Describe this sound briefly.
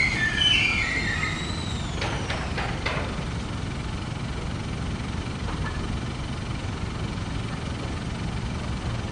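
Light construction machinery running on a building site.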